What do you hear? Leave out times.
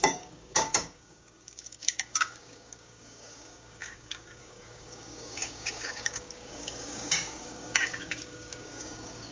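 Scattered light clinks and taps of a glass bowl and a stainless steel bowl being handled while eggs are separated.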